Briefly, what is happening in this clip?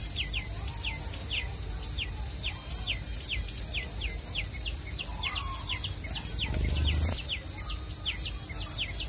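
Night insect chorus: a steady high-pitched cricket trill.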